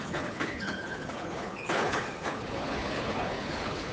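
London Underground train running, with a steady rumble and rush of wheels on rail. Brief thin wheel squeals come in the first second and a half, and a loud clatter about two seconds in.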